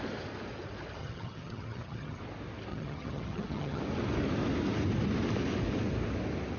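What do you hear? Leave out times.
Small sea waves washing in over rocks and a pebble beach.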